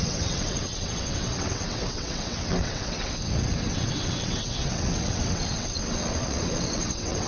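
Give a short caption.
Woodland ambience from a trail camera at a feeder.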